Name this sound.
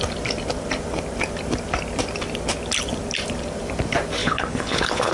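eating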